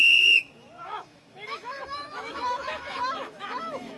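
A single short, high-pitched whistle blast right at the start, the starting signal for the race after the call to get ready, followed by crowd chatter.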